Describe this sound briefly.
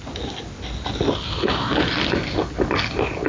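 A person chewing and biting pizza close to a clip-on lapel microphone: many irregular small crunches and wet mouth clicks.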